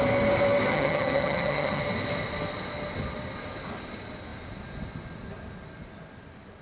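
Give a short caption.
Stadler FLIRT 3 electric multiple unit pulling out along the platform.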